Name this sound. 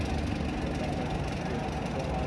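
excavator engine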